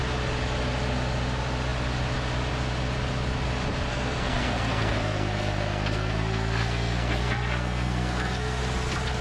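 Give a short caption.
Green Climber LV600 remote-controlled slope mower's Kohler engine running hard while its flail mulching head shreds brush and small trees.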